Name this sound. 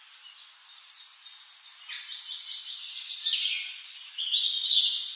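bird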